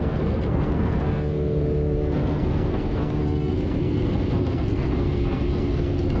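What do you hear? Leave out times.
A superbike's engine runs at a fairly steady cruising speed, its note shifting slightly now and then, under a heavy, continuous rush of wind and rain noise on the camera microphone.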